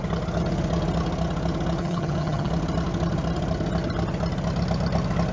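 Farmall M tractor's International 4.1 L four-cylinder gasoline engine idling steadily, with an even, unchanging firing beat.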